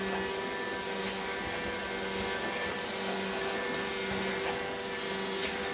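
Meurer automatic tray packer dry cycling, running without product: a steady machine hum with a low tone that comes and goes about every two-thirds of a second, and scattered light clicks.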